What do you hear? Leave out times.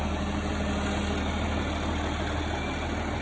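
John Deere tractor engine running steadily at low speed, a low drone, as the front-loader tractor works with its pallet forks.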